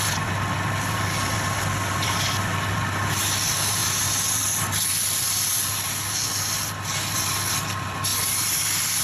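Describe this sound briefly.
Sandpaper held by hand against a wooden spindle spinning on a lathe: a rough, steady hiss of abrasive on wood that swells and eases, over the lathe's steady hum.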